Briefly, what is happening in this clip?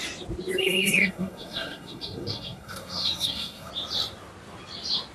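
Small birds chirping.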